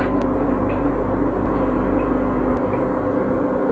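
Steady hum with several held tones, over a few faint ticks of a spoon scooping brown sugar into glass jars of grated coconut.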